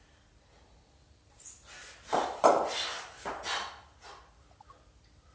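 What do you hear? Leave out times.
A person breathing hard under the exertion of double kettlebell half-snatches.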